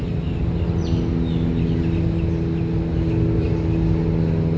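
A motor running steadily, a low drone holding several even tones. A few faint high chirps come through about half a second in.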